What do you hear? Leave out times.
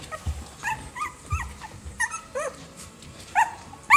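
A litter of two-week-old puppies squeaking and whimpering.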